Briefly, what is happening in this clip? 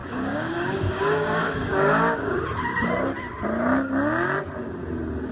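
Supercharged Ford Mustang V8 revving in the engine bay.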